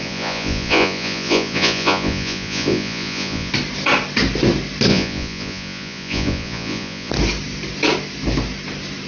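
Hands kneading and patting a large mass of bread dough in a metal basin: soft, irregular slaps and presses, about one or two a second.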